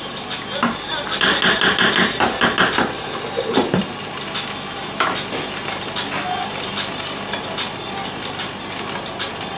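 A wooden spoon stirring a pot of lentil soup and clacking quickly against the pot, then a couple of single clinks as the glass lid goes on. A steady soft hiss of the soup simmering runs underneath.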